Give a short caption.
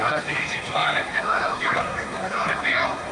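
Players and coaches calling and shouting to each other across a football pitch, several voices overlapping in short calls.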